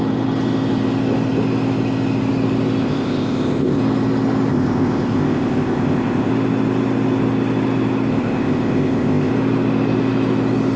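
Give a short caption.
Steady electrical hum of reef-tank pumps and filtration running, over an even hiss.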